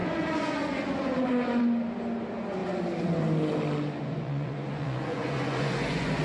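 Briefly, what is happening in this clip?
Race cars passing at speed one after another, about six of them. Each engine note falls in pitch as the car goes by, and the passes overlap into a continuous racket.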